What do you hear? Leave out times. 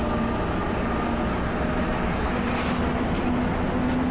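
Steady drone of a Renault truck's diesel engine and tyre noise heard from inside the cab while cruising at about 60–70 km/h on the highway.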